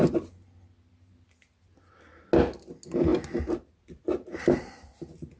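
Steel picks scraping and clicking against the head of a Thorsen 77J open-head ratchet as its shield is pried loose, in short bursts with a sharp metallic click about two and a half seconds in.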